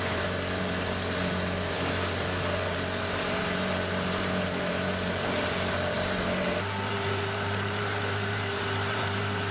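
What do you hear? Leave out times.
A sailboat's inboard engine running at a steady speed while motoring.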